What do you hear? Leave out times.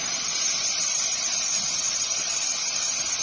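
Boiled potato pieces and pulses sizzling in hot oil in an iron wok, a steady loud hiss, with the clicks and scrapes of a steel spatula stirring them.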